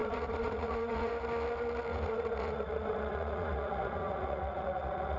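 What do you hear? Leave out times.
Powerboat engine running at speed, heard close up from the boat's own deck, with the rush of water under the hull.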